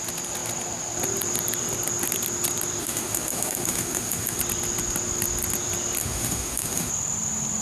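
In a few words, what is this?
insects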